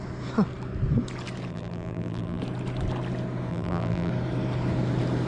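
Small boat's motor running with a steady hum that slowly grows louder, with a few light knocks about half a second in.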